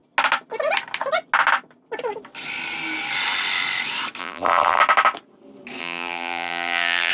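Porter-Cable 20V cordless drill boring into the edge of a wooden board. It runs in two long steady stretches, its pitch dropping as it slows and rising again as it speeds up. Short bursts of rapid rattling clicks come in between.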